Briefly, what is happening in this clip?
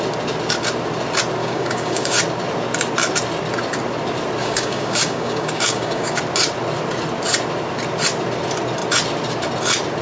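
Varnished copper lead wire of a subwoofer voice coil being scraped clean by hand: dozens of short, sharp scratches at an uneven pace, some in quick clusters. The varnish is being stripped from the wire ends so the coil's resistance can be measured.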